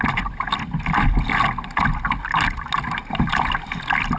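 Choppy water slapping and splashing irregularly against a Jackson Coosa kayak's hull as it moves, a few splashes a second, over a low wind rumble.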